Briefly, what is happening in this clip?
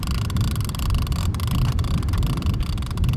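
Heavy fishing reel's drag clicking rapidly and steadily as a hooked shark pulls line off against it, over a loud low rumble.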